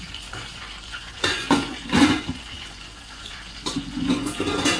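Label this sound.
dishes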